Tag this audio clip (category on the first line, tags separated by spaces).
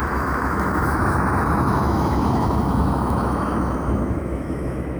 Sound effects > Vehicles
car engine vehicle